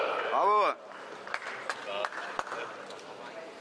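A man's commentating voice for about the first second, ending in one rising-and-falling call. Then a quiet stretch broken by four sharp clicks.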